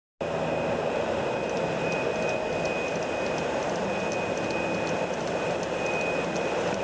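Cessna 182's engine and propeller running steadily on approach, heard from inside the cabin: a loud even drone with a faint steady high whine and light rapid ticking. It cuts in suddenly about half a second in.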